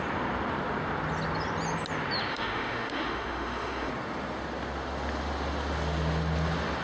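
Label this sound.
train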